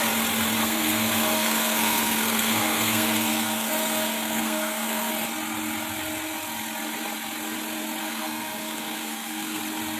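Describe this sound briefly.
Surface grinder running: a steady motor hum and the grinding wheel skimming the faces of worn hydraulic gear pump housings under a flood of coolant.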